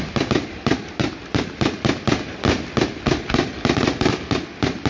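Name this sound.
fireworks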